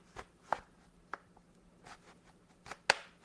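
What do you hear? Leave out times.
Plastic retaining clips of an Acer Aspire 5 laptop's base panel clicking and snapping loose as a plastic plectrum-style pry tool is worked along the edge.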